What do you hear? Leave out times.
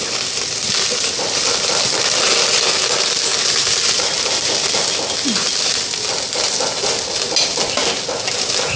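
Meat sizzling on a wire grill over glowing charcoal, a steady hiss with fat crackling and spitting throughout, and a few sharper clicks.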